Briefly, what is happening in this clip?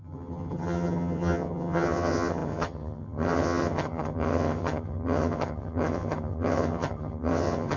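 Cammed LS V8 with a loud exhaust is revved and let off.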